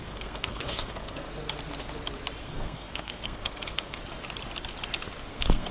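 Typing on a computer keyboard: quiet, irregular keystroke clicks, several a second.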